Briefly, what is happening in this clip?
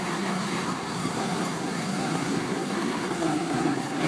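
Vermeer SC252 stump grinder running under load, its carbide-toothed cutter wheel grinding conifer roots and soil into chips.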